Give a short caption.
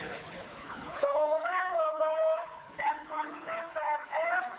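A woman speaking into a handheld microphone, over background chatter.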